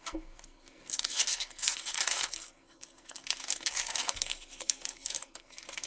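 Wrapper of a 2012 Upper Deck SP Authentic football card pack being torn open and crinkled by hand. The crackling comes in two spells, the second starting about halfway through.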